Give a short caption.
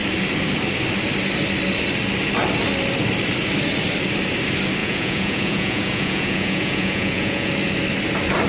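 Kobelco hydraulic excavator's diesel engine running steadily under load as its bucket scrapes sticky soil out of a tipped steel dump-truck bed, with a few sharp knocks of the bucket against the truck body.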